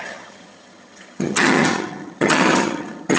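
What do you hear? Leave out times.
Paint brush striking and sweeping across a large sheet pinned to a wall.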